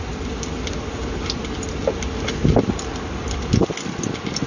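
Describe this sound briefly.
Burger patties frying in a pan, crackling with many small scattered pops, with a few louder knocks of kitchen utensils over a steady low hum.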